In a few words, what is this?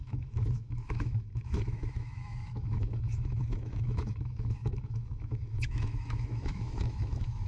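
mountain bike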